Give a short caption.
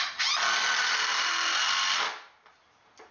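Impact driver driving a screw into wood.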